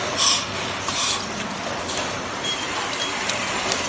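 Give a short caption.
Automatic LED panel light assembly line machinery running: a steady mechanical hum with scattered clicks and a few short hisses.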